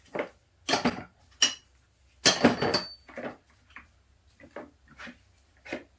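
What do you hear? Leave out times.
Metal hand tools and parts being handled and set down on a workbench.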